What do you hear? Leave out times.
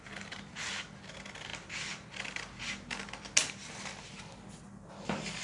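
Scissors snipping through a sheet of paper in a run of short, irregular cuts.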